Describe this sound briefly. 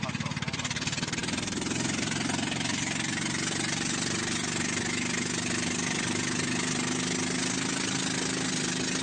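Rabeta long-tail boat engine running steadily while the boat is under way, a constant drone.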